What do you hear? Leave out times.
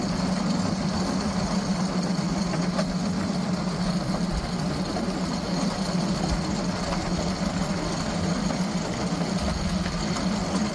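Motorized railcart rolling along the rails: its small engine running steadily, with the wheels and frame rattling on the track.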